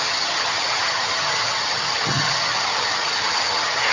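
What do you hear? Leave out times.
Steady hiss of background noise in a quiet room.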